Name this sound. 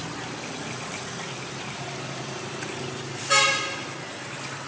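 vehicle horn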